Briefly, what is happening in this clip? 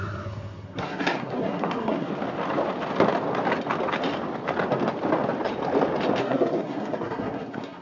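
Heavy diesel earthmoving machines, a bulldozer and a tracked excavator, running with a steady low drone while moving riprap rock.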